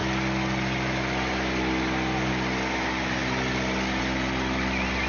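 Eicher tractor's diesel engine running hard at a steady, unchanging pitch under full load, pulling in a tractor tug-of-war with its front wheels lifted off the ground.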